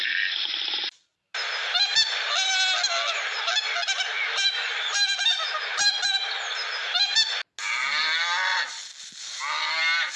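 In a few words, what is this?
geese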